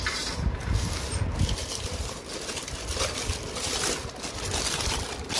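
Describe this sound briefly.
Handling noise from a stainless steel idli steamer and its plates being moved about. It comes as scattered light knocks with rustling between them.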